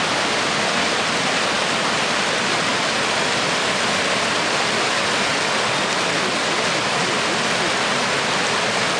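Fast-flowing floodwater rushing and churning, a loud, steady hiss of moving water.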